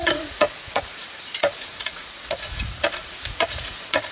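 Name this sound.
tapping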